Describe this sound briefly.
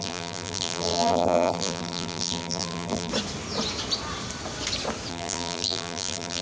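Chickens clucking.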